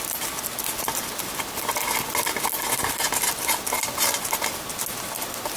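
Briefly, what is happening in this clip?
Golden hamster chewing and crunching through a flat horn hissing cockroach's hard shell.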